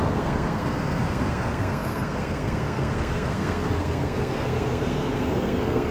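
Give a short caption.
Steady city road traffic noise.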